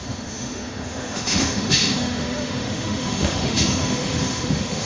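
Passenger train pulling into a station platform, its coaches rolling past with a continuous wheel rumble that grows louder about one and a half seconds in. Brief high squeals come about a second and a half and about four seconds in.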